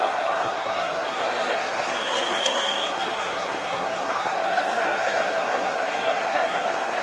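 Football stadium crowd noise: a steady din of thousands of fans in the stands, with a brief high whistle cutting through about one and a half to two and a half seconds in.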